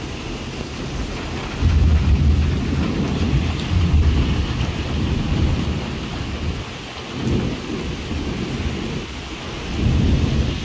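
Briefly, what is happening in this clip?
Heavy rain falling in a thunderstorm, a steady hiss throughout.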